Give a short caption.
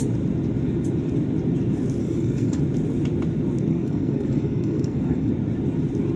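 Steady airliner cabin noise during descent: an even low rumble of engines and airflow, with faint ticks now and then.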